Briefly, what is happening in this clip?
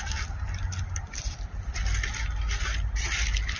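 Irregular scraping and crinkling as hands press and rub a bent metal license plate lying on tissue paper, working it back flat, over a low steady rumble.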